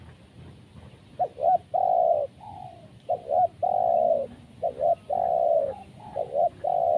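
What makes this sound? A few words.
dove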